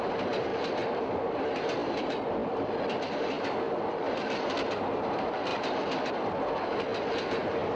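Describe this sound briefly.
Passenger train running along the track: a steady rumble and hum with a regular clickety-clack of the wheels over rail joints.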